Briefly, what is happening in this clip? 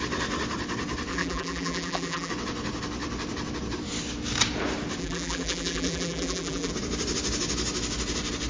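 Graphite pencil rubbed back and forth on sulphite paper to blend shading: a faint, steady soft scratching.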